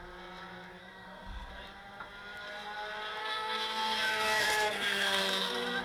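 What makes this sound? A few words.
race truck engine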